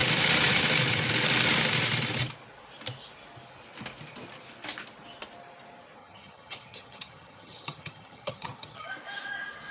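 Black sewing machine running fast for about two and a half seconds as it stitches along a lace edge, then stopping, followed by small clicks and taps of the cloth being handled. Near the end a chicken calls.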